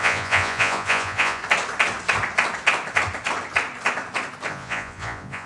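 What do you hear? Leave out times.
Audience applauding after a talk.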